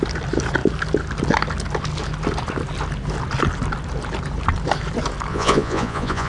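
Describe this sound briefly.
A group of Labrador puppies eating from food bowls: a dense, irregular run of crunches, chomps and clicks of food and bowls, with a few small dog whimpers.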